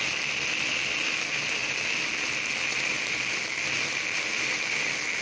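Birthday fountain sparkler candle burning, giving off a steady hiss of sparks.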